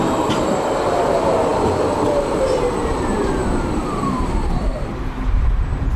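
Tram slowing to a stop: its electric motor whine falls steadily in pitch and dies away about five seconds in, leaving a low rumble.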